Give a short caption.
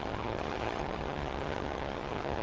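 A shallow, partly frozen mountain stream running over rocks, a steady rushing of water over an uneven low rumble.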